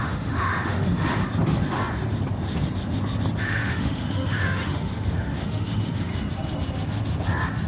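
Steel wool rubbing on a motorcycle's steel wheel rim, a steady rough scrubbing, with harsh cawing bird calls every second or so over it.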